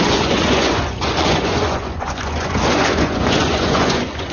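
Packaging rustling and crinkling as it is handled, a steady crackly rustle that eases off near the end.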